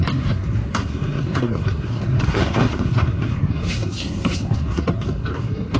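Sharp, irregular knocks of a large fish-cutting knife striking a wooden log chopping block as shark meat is cut, roughly one a second, over a steady low rumble of background noise.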